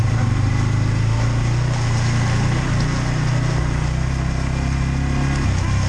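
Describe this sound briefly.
Yamaha MT-15's 155 cc single-cylinder engine pulling away and running under way, its pitch shifting in steps as it changes gear, over a steady hiss of heavy rain and wind.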